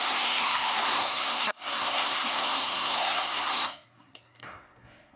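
Small personal bullet-style blender motor running at full speed, pureeing mango chunks. It runs in two pulses, dropping out for a moment about two seconds in, then cuts off about four seconds in.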